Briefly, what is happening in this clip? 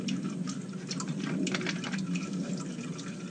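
Automatic transmission fluid draining from a ZF 8-speed transmission pan, running in thin streams and dripping into a plastic tub: a steady trickle with many small scattered drips.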